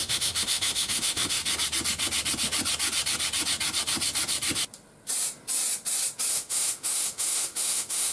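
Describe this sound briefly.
Hand sanding of a vintage ignition coil's body.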